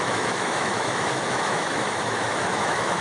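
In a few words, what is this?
waterfall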